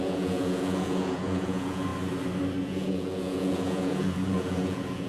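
Scag Cheetah zero-turn riding mower's engine running steadily under mowing load, sped up as a timelapse with its pitch kept true.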